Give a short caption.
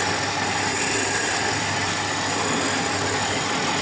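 Wood lathe running with a turning tool cutting the spinning wood: a steady motor hum under a shifting scraping hiss.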